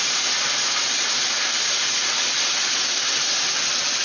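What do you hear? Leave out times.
Plasma cutter cutting quarter-inch steel plate.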